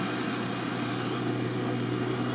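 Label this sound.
car engine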